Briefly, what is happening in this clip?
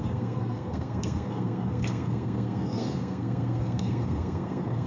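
Eating by hand from metal plates: fingers mixing and picking at rice and chicken, with scattered small clicks and wet mouth sounds, over a steady low hum.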